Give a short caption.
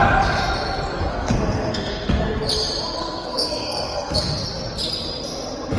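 Pickup basketball on a hardwood gym floor: a basketball bouncing repeatedly as it is dribbled, sneakers squeaking, and players calling out, all echoing in a large gym.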